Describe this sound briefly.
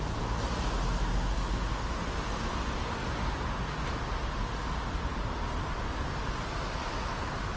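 Steady road-traffic noise on a wet city street.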